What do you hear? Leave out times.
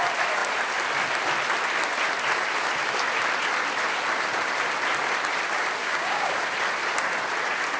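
Audience applauding steadily after a talk, starting just after the last words, with a few brief whoops over the clapping.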